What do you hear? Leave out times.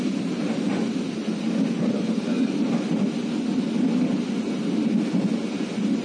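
Steady low rumble of a moving passenger train heard inside an economy-class coach, the wheels running over the rails.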